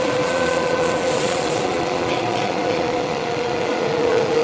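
Tram running along its track, heard from inside: a steady rolling noise of wheels on rails with a steady electric motor whine that sinks slightly in pitch.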